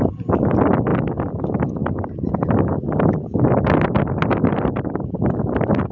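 Wind buffeting a phone's microphone in irregular gusts, giving a loud, rough rumble throughout.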